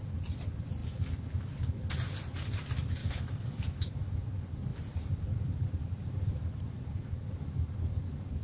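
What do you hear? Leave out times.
Steady low background rumble, with scattered faint rustles and light taps from craft material being handled.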